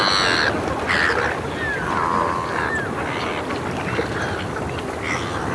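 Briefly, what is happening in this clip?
A flock of birds calling.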